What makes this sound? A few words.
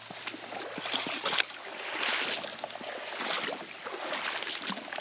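creek water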